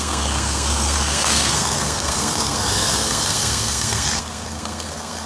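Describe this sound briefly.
Racks of lamb searing in a smoking-hot oiled cast iron skillet: a steady sizzle as the crust forms, its level dropping and rising abruptly a few times.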